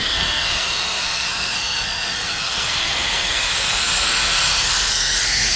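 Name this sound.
spray can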